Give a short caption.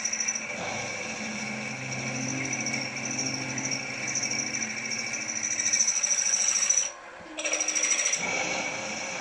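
Milling machine spindle drilling with a 9/32 in twist drill into a metal casting.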